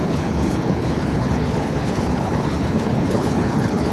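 Steady low city background rumble, like distant traffic, with no distinct events standing out.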